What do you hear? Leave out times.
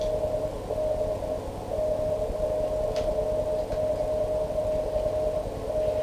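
Morse code (CW) tones from an amateur radio transceiver.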